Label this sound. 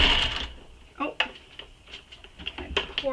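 sewing machine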